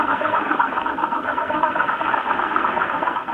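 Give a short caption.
RABA truck's diesel engine idling steadily, with a fast, even pulse.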